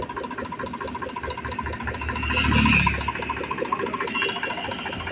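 Spray paint hissing as the underside of a tractor trolley is spray-painted, over an even mechanical beat of about five a second. A louder low rumble swells briefly about halfway through.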